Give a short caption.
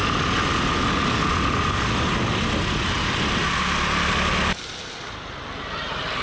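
Motorcycle engine running at road speed, mixed with heavy wind rush on the microphone.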